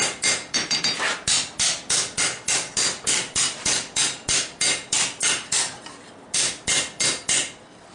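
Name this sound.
hammer on anvil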